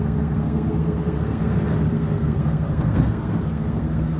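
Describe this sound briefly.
Engine of a heavy vehicle running steadily close by.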